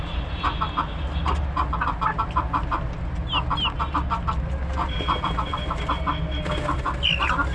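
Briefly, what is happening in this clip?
Chickens clucking in repeated quick runs of short notes, with some higher calls, and sharp ticks of beaks pecking at a metal feed tray, over a steady low rumble.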